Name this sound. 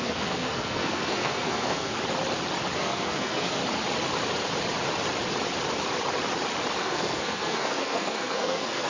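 water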